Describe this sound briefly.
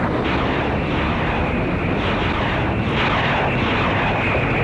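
Jet aircraft in flight, a steady rushing engine noise.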